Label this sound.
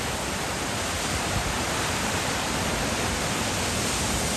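ocean waves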